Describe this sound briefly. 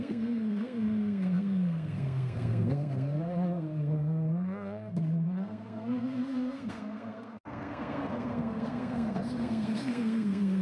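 Rally car engines revving hard, the pitch climbing and dropping again and again as the cars accelerate, shift and lift off past the microphone, in three passes joined by sudden cuts.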